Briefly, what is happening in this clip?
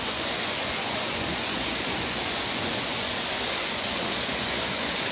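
Several waterfalls pouring down a cliff face into a rocky river, making a steady, unbroken rush of falling and churning water.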